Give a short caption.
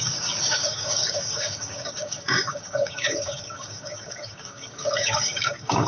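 Chicken in tomato sauce simmering in a frying pan, with soft bubbling and popping.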